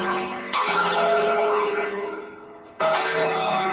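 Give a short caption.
Church bells from a ring of eight 1925 Cavadini bells, rung by hand: about eleven single strokes on different bells, each ringing out and fading.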